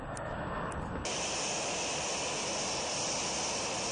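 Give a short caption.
Steady loud jet aircraft noise on an airport apron, a dense rush with a whine.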